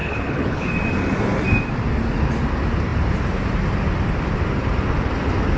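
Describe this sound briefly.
Busy city street traffic: a steady rumble of passing buses, cars and scooters.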